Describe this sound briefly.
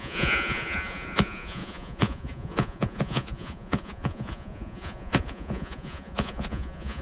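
Irregular small clicks and taps of hands twisting and pulling a car's stock leather shift knob and boot to unscrew the knob from the gear lever.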